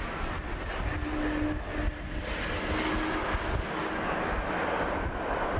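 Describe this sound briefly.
Boeing 777-200 airliner's twin jet engines on landing: a high fan whistle over a broad rushing roar as the plane comes in, touches down on a wet runway and rolls out.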